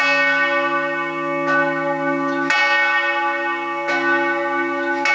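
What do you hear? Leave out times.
The large church bell Peter, cast in 1930 by the Fischer brothers in Trnava and tuned to C-sharp, swinging in full peal for a funeral toll. Its clapper strikes the rim in a steady, even series, and each stroke rings on into the next over a continuous hum.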